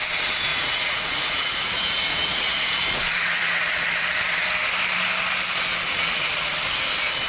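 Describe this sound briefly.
Handheld electric angle grinder running steadily with a cut-off disc cutting square steel tubing.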